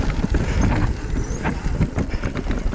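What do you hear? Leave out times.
Mountain bike ridden fast over a dirt and rock trail: wind rumbling on the microphone, tyre noise on the ground, and frequent rattles and knocks from the bike over rough ground.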